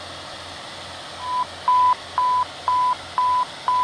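Fire dispatch radio alert tone: six short beeps at one steady pitch, about two a second, starting about one and a half seconds in, over a steady radio hiss and hum.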